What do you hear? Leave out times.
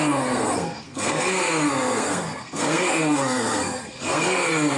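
Kenstar mixer grinder whipping curd and powdered sugar in short pulses: about nine runs of the motor.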